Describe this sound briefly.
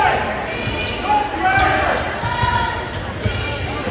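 Basketball being dribbled on a hardwood gym floor, a run of low thumps, under the voices of spectators and players in the gym.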